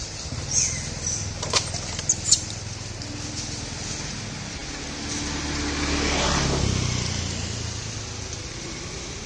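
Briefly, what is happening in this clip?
Road traffic passing close by.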